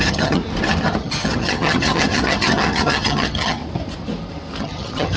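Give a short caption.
Hand scraper blade scraping old matted insulation off the steel floor pan of a Toyota Land Cruiser 60 series, in quick repeated strokes.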